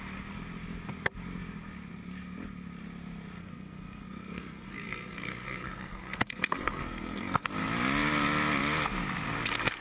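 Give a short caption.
Motocross bike engine under hard riding, revving up and dropping back repeatedly as the rider accelerates, shifts and backs off.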